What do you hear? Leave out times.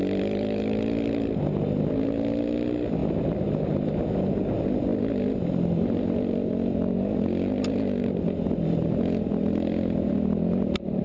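Four-stroke dirt bike engine revving up and down again and again as the rider works the throttle and gears on a rough trail, with a few sharp knocks from the bike over the ground.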